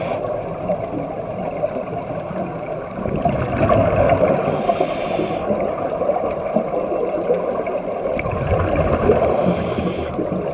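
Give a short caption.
Scuba diver breathing through a regulator underwater.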